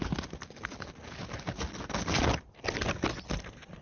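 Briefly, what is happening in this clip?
Guinea pigs eating, chewing and tearing at plants.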